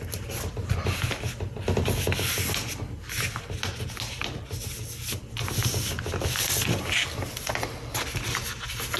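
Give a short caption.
A sheet of paper being folded and creased by hand into a paper airplane: soft rustling and handling with frequent short crackles as folds are pressed flat.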